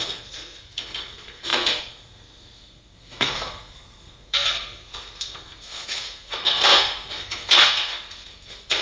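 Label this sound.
hand tools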